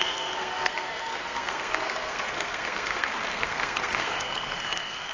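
Concert audience applauding and cheering, with high whistles over the clapping.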